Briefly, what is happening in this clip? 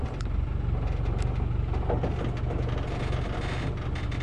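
Diesel engine of a Dongfeng truck loaded with logs, labouring at low speed on a steep rocky track.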